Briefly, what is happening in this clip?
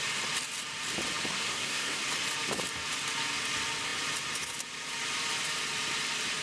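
Clear plastic wrap crinkling and rustling as it is pulled off a crankshaft, with scattered sharp crackles over a steady hiss.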